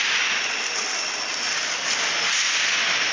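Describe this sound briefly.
Masking tape being ripped off the roll.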